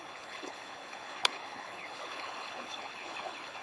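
Water splashing and sloshing as a hooked fish thrashes at the surface beside the boat, with one sharp click about one and a half seconds in.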